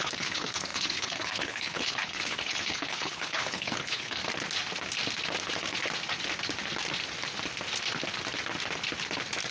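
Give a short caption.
Hail and heavy rain pelting bare earth: a dense, steady clatter of countless small impacts.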